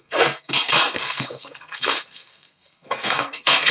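Plastic shrink wrap on a cardboard trading-card hobby box being slit and torn off, crackling in a series of irregular bursts, then the box opened.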